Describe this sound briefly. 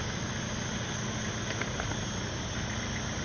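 Vehicle engines idling.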